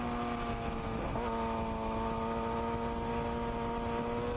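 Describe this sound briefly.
Suzuki sport motorcycle engine under hard acceleration on track, with wind rushing over the microphone.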